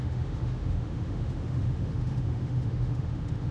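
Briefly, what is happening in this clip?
Steady low rumble of a car's road and engine noise heard from inside the cabin, driving on a rain-wet freeway.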